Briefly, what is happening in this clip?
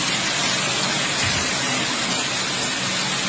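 Pork belly slices sizzling steadily in a griddle pan on a portable tabletop stove.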